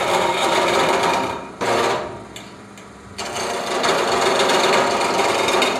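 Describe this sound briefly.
Wood lathe turning a walking-stick blank while a hand-held turning chisel cuts into the spinning wood: a steady, loud scraping.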